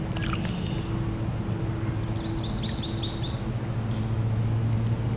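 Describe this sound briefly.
Lake water lapping steadily against the shore.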